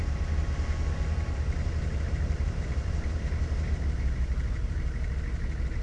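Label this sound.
diesel engine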